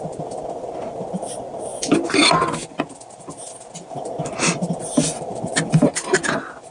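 Small paintbrush scratching and dabbing paint onto a carved wooden duck lure, with light handling clicks and one louder scrape about two and a half seconds in, over a steady low hum.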